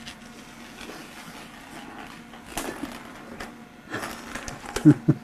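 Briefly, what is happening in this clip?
Plastic bags rustling and crinkling as a kitten plays in them, with scattered small clicks and a faint steady hum.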